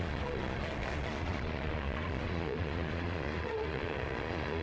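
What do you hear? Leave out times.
Freight train of open hopper cars rolling steadily past, a continuous rumble with clattering wheels on the rails.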